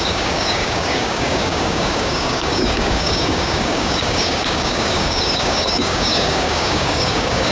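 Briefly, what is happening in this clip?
Small birds chirping in quick, high-pitched series over steady outdoor background noise, with a few faint clicks.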